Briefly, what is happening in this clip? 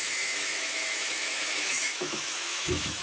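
Angle grinder's cutting disc cutting through a seized steel brake hose fitting on an axle, a steady grinding hiss and whine.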